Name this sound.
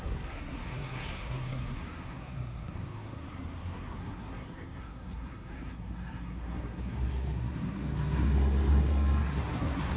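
vehicle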